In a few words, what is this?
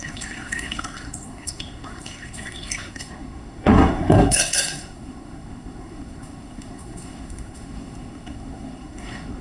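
dripping liquid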